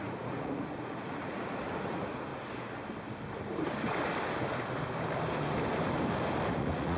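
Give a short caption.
A first-generation Subaru Forester's flat-four boxer engine working under load as the car fords a fast-flowing river about a metre deep.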